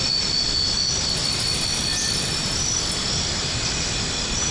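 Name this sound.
insects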